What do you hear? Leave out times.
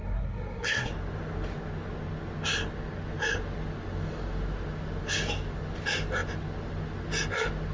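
A person's breathing during a bout of sneezes.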